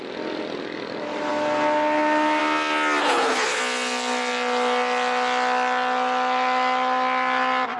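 Classic Honda racing motorcycle with open megaphone exhausts running hard at high revs as it passes, the engine note swelling in and then dropping in pitch as it goes by. The note holds steady afterwards and jumps abruptly near the end.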